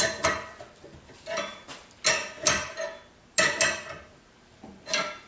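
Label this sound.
bearing puller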